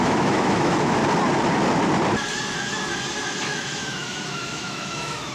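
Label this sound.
machine noise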